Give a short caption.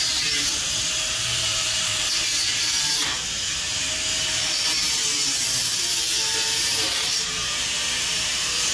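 Angle grinder grinding metal overhead, its motor pitch sagging and recovering as the disc is pressed on and eased off.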